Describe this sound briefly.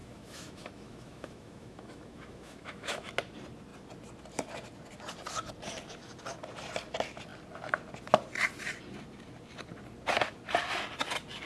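Clear plastic packaging tray and cardboard box being handled.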